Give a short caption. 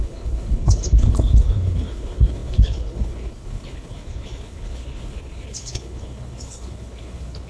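Small birds calling with short, high chirps and brief falling notes, scattered through.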